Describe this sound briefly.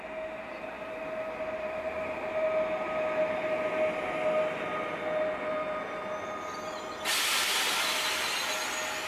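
Electric multiple unit approaching along a station platform. Its running noise grows steadily louder.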